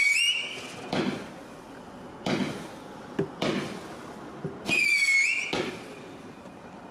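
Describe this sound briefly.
A 100-shot firework cake firing.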